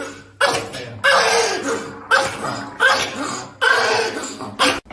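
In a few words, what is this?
dog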